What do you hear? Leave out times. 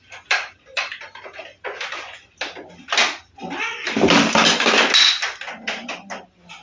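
Bengal cats play-fighting on a tile floor: scattered scuffs and claw clicks.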